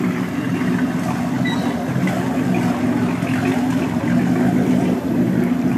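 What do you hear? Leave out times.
Vintage Chris-Craft upswept triple-cockpit runabout's inboard engine running at low speed, a steady low drone that grows a little louder as the boat comes closer.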